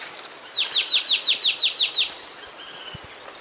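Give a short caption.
Wild birds calling over steady forest background hiss, in a few short cuts. The loudest is a fast run of about nine sharp, falling notes.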